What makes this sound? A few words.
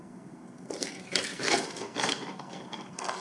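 liquid pouring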